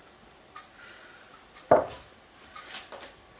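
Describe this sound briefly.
Vegetable stock poured from a stainless steel saucepan into a plastic measuring jug.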